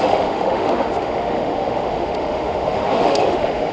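Shallow rocky river rushing steadily over stones, with a couple of short sharp clicks, one right at the start and one about three seconds in.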